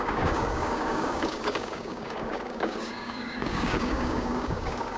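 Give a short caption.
Trek Powerfly FS electric mountain bike ridden down a dirt trail: steady tyre and riding noise with the pedal-assist motor humming, and the bike rattling and knocking over bumps now and then.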